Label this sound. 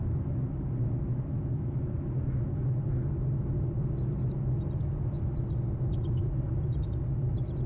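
eagle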